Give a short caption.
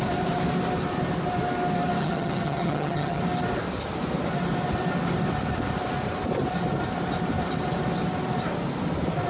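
Komptech Crambo slow-speed, high-torque wood grinder running steadily under load as it breaks up a big chunk of pine, a continuous mechanical drone with a steady whine. A few sharp cracks and knocks of wood breaking stand out.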